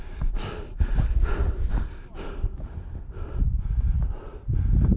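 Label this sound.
breathing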